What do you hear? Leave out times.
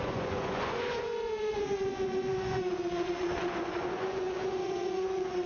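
Mini FPV quadcopter's brushless motors and 6-inch propellers whining in flight, heard from the onboard camera over wind rush.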